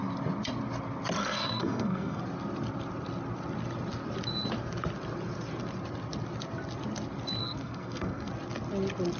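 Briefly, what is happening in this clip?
Wooden spoon stirring flour into boiling water and butter in a stainless steel saucepan, beating it into choux dough.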